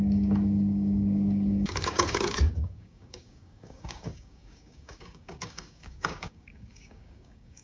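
Electric pump of a Cat Mate pet drinking fountain humming steadily, cutting off about one and a half seconds in. A brief scratchy rustle follows, then scattered light clicks and scratches of a kitten's claws gripping a sisal-rope scratching post as it climbs.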